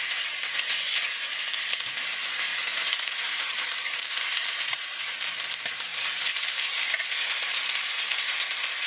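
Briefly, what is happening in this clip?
Chicken drumsticks sizzling steadily as they brown in hot oil in a stainless steel frying pan. A few light clicks come from a fork turning the pieces.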